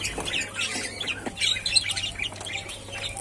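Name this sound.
budgerigar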